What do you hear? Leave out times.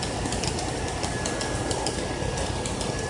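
Kato N-scale Silver Streak Zephyr model train running past on its track: faint, rapid, irregular clicking of the wheels that thins out as the last cars go by.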